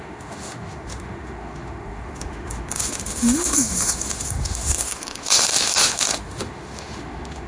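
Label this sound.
snack wrapper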